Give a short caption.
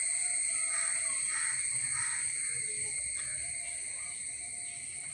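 Crows cawing repeatedly over a steady high-pitched drone of insects, the whole gradually fading.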